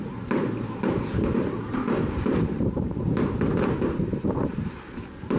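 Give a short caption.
Fireworks going off: a fast, irregular string of bangs and crackles from bursting aerial shells.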